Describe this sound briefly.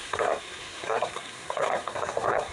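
Pestle mashing and stirring a wet herb-and-oil sauce in a marble mortar.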